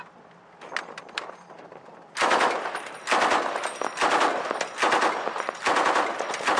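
M240B 7.62 mm belt-fed machine gun firing about six short bursts in quick succession, starting a couple of seconds in. A few light clicks come before the first burst.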